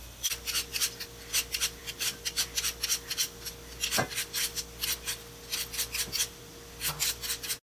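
A vegetable peeler scraping the skin off a raw potato in quick, repeated short strokes. The sound cuts off suddenly near the end.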